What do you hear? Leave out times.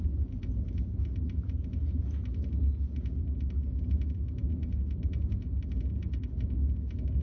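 Steady low rumble of a KTX-Sancheon high-speed train running at speed, heard inside the passenger cabin, with faint scattered ticks and rattles.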